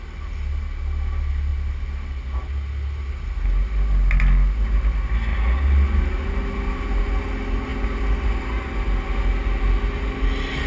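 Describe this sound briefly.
Four-wheel drive driving over soft sand, heard from a roof-mounted camera: a heavy wind rumble on the microphone over the engine working under load.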